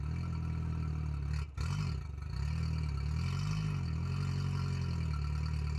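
Outboard motor idling steadily while it is flushed on muffs, with fresh water from a garden hose running through its cooling system to rinse out salt after sea use. The pitch wavers slightly a couple of times.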